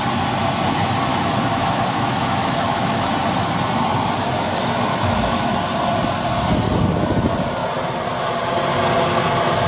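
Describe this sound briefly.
Homemade waste-oil burner running with air forced in by a hair dryer: the blower and the burning oil make a steady rushing noise.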